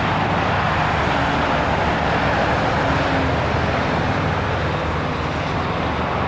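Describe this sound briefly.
Boeing 747-400's four jet engines running at low power as the aircraft taxis: a steady rush with a faint high whine.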